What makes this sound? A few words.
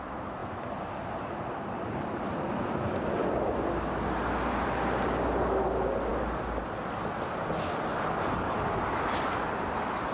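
traffic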